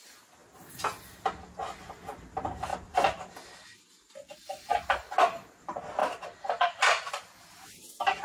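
Workout gear being handled and fastened at the feet: two runs of rustles and sharp clicks, the first beginning about a second in and the second from about four and a half seconds, with the loudest click near the seven-second mark.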